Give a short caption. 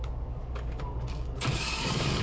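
Plastic bags and bedding rustling loudly in two bursts as they are shoved aside, over the steady low hum of an indoor air handler's blower running. The blower will not shut off because a burnt relay has a heat strip stuck on.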